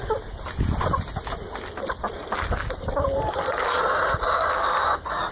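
A mixed backyard flock of chickens (Rhode Island Reds, Ameraucanas and Jersey Giants) clucking in short scattered calls, with one longer drawn-out call about three and a half seconds in.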